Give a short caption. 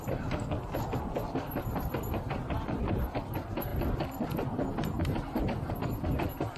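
Skateboard wheels rolling over a concrete sidewalk: a steady rumble broken by a quick, fairly regular run of clicks and clatters.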